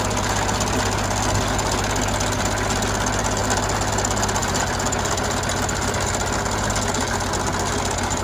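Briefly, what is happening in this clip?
A Case 360 trencher's engine running steadily as the machine is operated, with an even, continuous sound throughout.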